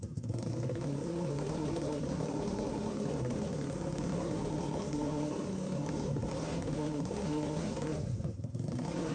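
A drag-racing motorcycle engine revved hard and held at high revs for several seconds. The revs dip briefly about eight seconds in, rise again, then drop back to idle near the end.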